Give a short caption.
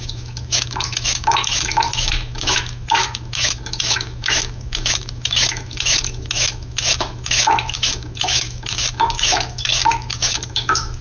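Kitchen knife cutting raw vegetables on a plastic cutting board.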